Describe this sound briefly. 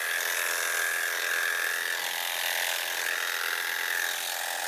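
Electric dog clipper running steadily, its blade shaving through a standard poodle's coat, with a constant high hum over a hiss.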